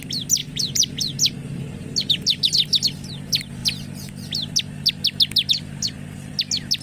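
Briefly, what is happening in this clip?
Bar-winged prinia singing: bursts of rapid, sharp chirps, one burst after another.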